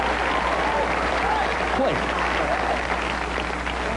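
Studio audience applauding, steady throughout.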